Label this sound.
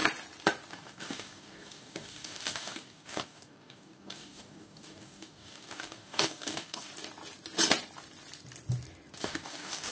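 plastic bag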